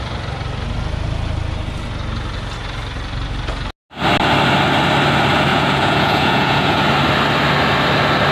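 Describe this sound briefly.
Diesel engine of a Dongfeng logging truck running slowly as it creeps around a tight bend.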